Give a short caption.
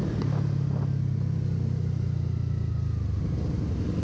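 Yamaha sport motorcycle's engine running under way, close to the handlebar-mounted camera.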